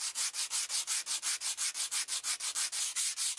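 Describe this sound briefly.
An abrasive sanding block rubbed by hand in rapid, even back-and-forth strokes along a stone piece, smoothing the glued joint between two stones flush.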